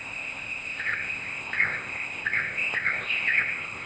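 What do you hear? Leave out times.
Steady high-pitched insect trill, cricket-like, with several runs of short, quickly repeated bird chirps over it.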